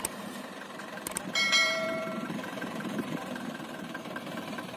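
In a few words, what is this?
tractor engine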